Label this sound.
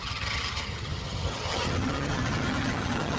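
truck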